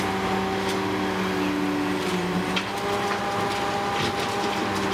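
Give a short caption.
Hitachi ZX800 excavator's diesel engine running steadily under hydraulic load as it works.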